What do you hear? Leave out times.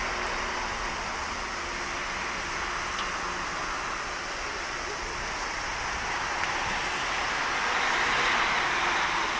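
Boeing 787 turbofan engines at takeoff thrust on the takeoff roll.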